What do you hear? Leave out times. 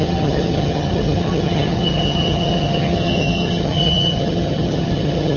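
Interior running sound of a Kawasaki Heavy Industries C151 train: a steady rumble with a low hum from the motor car as the train moves alongside a station platform.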